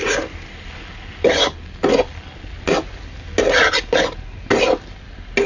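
Flat metal spatula stirring and scraping potatoes and masala around a metal kadhai in irregular strokes, with one sharp clack against the pan near the middle. A low sizzle of the masala frying runs underneath.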